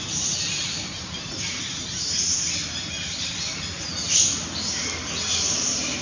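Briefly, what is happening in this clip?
Birds chirping now and then in short high calls, over a steady low background hum.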